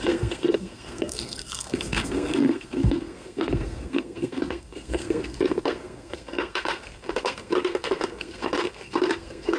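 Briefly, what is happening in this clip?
Crunching and chewing of a miniature fired red-clay pot: pieces of the baked clay are bitten off and chewed. The crunches are many, sharp and irregular.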